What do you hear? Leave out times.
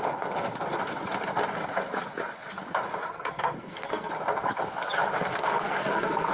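A load of large boulders tipping off the raised bed of a Volvo A40 articulated dump truck, grinding, knocking against each other and crashing into the sea.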